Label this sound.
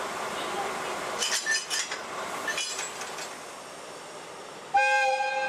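train horn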